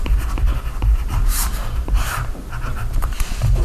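Graphite pencil scratching faintly on a sheet of paper, with a few light taps as a plastic protractor is handled on the page.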